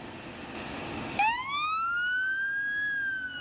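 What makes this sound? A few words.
fire truck siren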